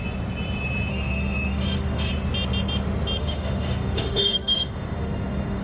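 Diesel tractor engines running steadily as the tractors drive slowly past. Over them a high-pitched horn gives a longer toot, then a string of short toots, loudest about four and a half seconds in.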